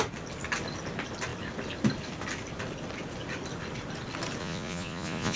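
Room ambience of irregular small clicks and taps over a faint steady low hum.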